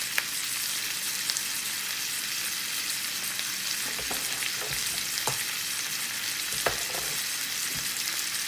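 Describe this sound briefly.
Sliced potatoes, onions and bell peppers frying in a pan, a steady sizzle with a few short clicks scattered through it.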